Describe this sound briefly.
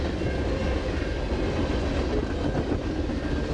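A level-crossing warning bell rings.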